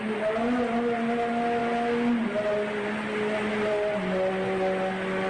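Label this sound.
chanting voice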